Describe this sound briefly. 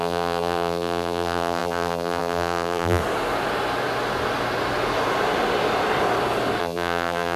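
Tschudin HTG 310 universal cylindrical grinder running, a steady mechanical hum with its table traversing.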